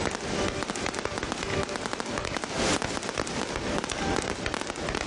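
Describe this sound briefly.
Fireworks display: a rapid, unbroken barrage of shells bursting.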